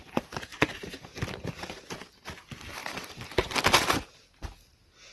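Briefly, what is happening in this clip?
Cardboard box and hard plastic protective cup being handled as the cup is worked out of the box.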